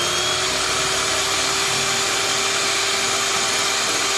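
Electric hand mixer running steadily at speed, its beaters whipping eggs in a bowl, with a steady motor whine over the whirr.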